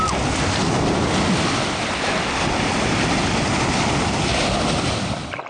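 Steady rushing water noise, even from low to high pitches, that cuts off abruptly near the end.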